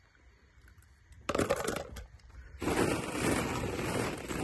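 Hollow plastic ball-pit balls clattering against each other as a hand digs through them: a short burst of clatter about one and a half seconds in, then steady rummaging clatter from about two and a half seconds in.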